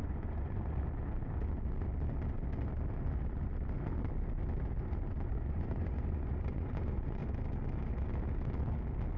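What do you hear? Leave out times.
Zefiro 40 solid rocket motor firing at full thrust: a loud, steady, deep rumble with a thin crackle of sharp pops throughout.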